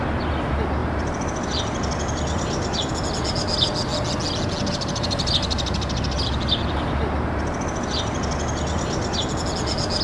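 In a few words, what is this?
birds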